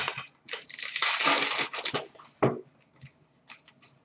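An Upper Deck SP Authentic hockey card pack being torn open by hand: a ripping crinkle of the wrapper about a second in, then a short knock and a few light clicks of cards being handled.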